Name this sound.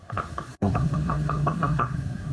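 cleaver chopping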